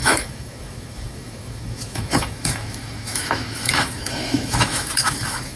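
Small scissors snipping around a watercolour-paper leaf cut-out: faint, irregular snips and small clicks.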